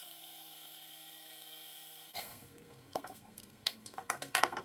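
A small electric rotary tool with a ball drill bit runs with a steady hum; it is being used to cut a rusted pusher tube out of a watch case. It stops abruptly a little over two seconds in. A run of light clicks and taps follows, loudest near the end.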